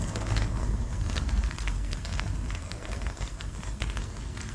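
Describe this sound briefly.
Rain falling, scattered drops tapping and crackling on surfaces over a faint low rumble.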